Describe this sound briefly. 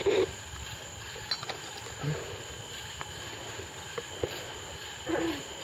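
Steady, high-pitched trilling of crickets.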